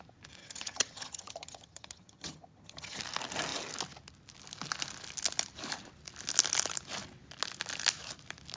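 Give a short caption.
Crunchy slime packed with tiny foam beads being stretched, folded and squished by hand, giving dense irregular crackling, popping and crinkly tearing sounds in spells with short pauses.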